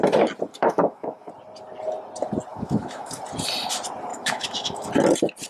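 Knocks and clatter of handling on a plywood workbench as a dual-cartridge adhesive dispensing gun is picked up, then a few short sharp clicks near the end as the gun is worked to lay a bead of gutter glue.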